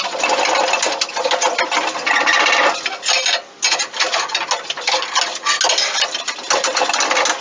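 Metal clicks, clinks and knocks as a long steel bar levers a flathead V8 engine hanging from an engine-crane chain into position, with the chain and engine rattling; a denser rattle comes about two and a half seconds in.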